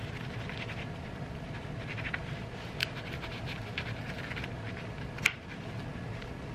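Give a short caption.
A kitchen knife sawing through the crisp crust of a sourdough loaf on a plastic cutting board.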